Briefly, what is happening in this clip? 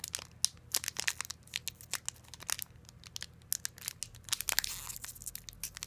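Foil trading-card booster pack wrapper being crinkled and torn open by hand, a stubborn pack that resists opening.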